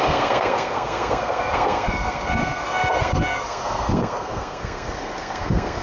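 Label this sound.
train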